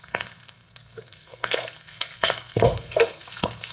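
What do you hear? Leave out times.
Wooden spatula stirring and scraping fried rice in a hot pan while it fries.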